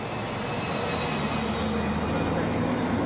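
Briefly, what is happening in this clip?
A motor vehicle's engine running close by with a low, steady drone that grows gradually louder.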